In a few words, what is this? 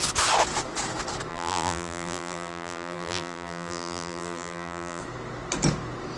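lock handling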